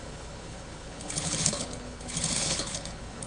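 Industrial sewing machine stitching through the layers of a mink vest's front edge as the fabric is fed by hand. It runs steadily, with three louder spurts of stitching in the second half.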